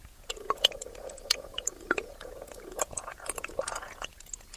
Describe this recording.
Frozen stramlet. First part of the track is recorded with small omni mics, second part - geophone placed on ice